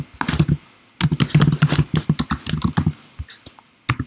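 Typing on a computer keyboard in quick runs of keystrokes: a short burst, a brief pause, then a longer run of about two seconds that thins out to a few clicks near the end.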